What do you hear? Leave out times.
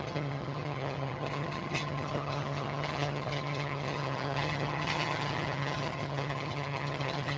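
Heavy Peterbilt wrecker's diesel engine running steadily, heard from inside the cab as the truck drives slowly over a rough dirt road.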